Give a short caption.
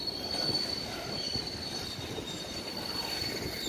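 A long rake of BCNA covered freight wagons rolling past. The wheels squeal with a high-pitched whine that comes and goes.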